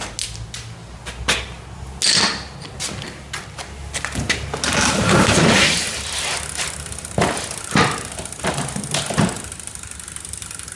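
Scattered knocks and clicks with shuffling footsteps on a concrete floor; the loudest is a single sharp knock about two seconds in.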